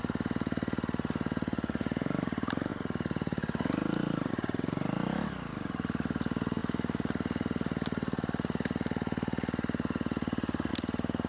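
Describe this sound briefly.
Dirt bike engine running as the bike is ridden along a trail, its revs shifting with the throttle.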